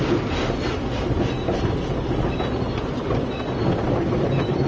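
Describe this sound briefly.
Tunnel car wash heard from inside the car: a continuous loud rush of water jets and spinning cloth brushes scrubbing the body, with a mechanical rumble and rattle.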